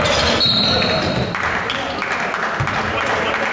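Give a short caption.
Basketball game in a gym: the ball bouncing on the hardwood floor among spectators' voices.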